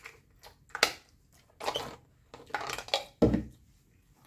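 Light plastic clicks, knocks and rattles from a child's plastic straw water bottle being handled and taken apart, with a heavier thump about three-quarters of the way in.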